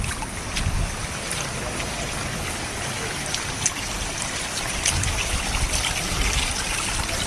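Surf washing onto a sandy beach: a steady rush of small waves breaking and running up the shore.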